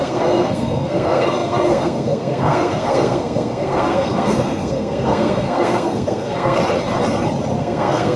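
Premium-class passenger train coaches passing close by at speed: a loud, steady rush of steel wheels on rail with a regular clatter as the wheelsets cross the rail joints.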